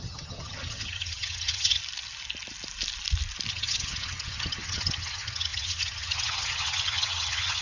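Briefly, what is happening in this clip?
Chicken deep-frying in hot oil in a pot over a campfire.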